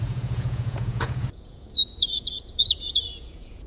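A low steady hum that cuts off suddenly about one and a half seconds in, then a small bird chirping and twittering in quick high notes for about a second and a half.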